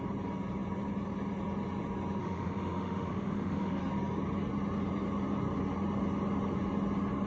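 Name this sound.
excavator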